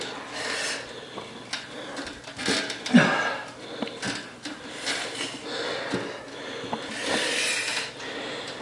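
A set of seated calf raises on a seated calf raise machine: rasping, rubbing noises that swell and fade about every two seconds with the reps, with one sharper, louder sound about three seconds in.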